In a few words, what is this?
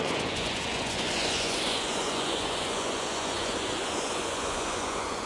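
fountain firework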